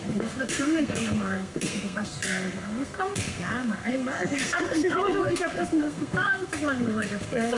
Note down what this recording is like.
Rathen, Elbe Sandstone Mountains, Saxon Switzerland (Sächsische Schweiz), in the forest below Bastei rocks. A singer in the for forest, walkers and wanderes passing by, (Sony PCM D50)